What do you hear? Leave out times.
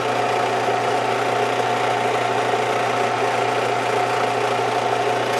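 Central Machinery benchtop belt sander running steadily with a constant motor hum. Several times there is a short spell of sanding noise as the rounded end of a CPVC pipe cap is pressed to the moving belt and ground flat.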